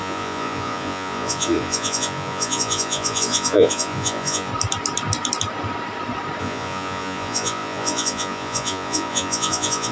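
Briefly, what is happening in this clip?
Computer mouse clicking in quick runs of small ticks as a list is scrolled, over a faint steady electrical hum.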